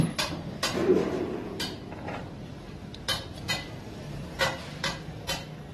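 Sharp metallic clicks and knocks, about ten at irregular intervals, from a metal lathe's three-jaw chuck being turned and tightened onto a wooden handle blank.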